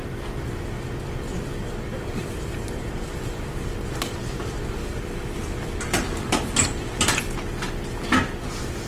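Steady low drone of a ship's onboard machinery and ventilation, with a few steady hums in it. Over it come a few light clicks and knocks as a ceiling air-conditioning diffuser plate is twisted and handled, clustered from about the middle to near the end.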